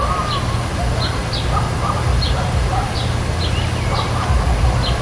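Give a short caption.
Small birds chirping outdoors.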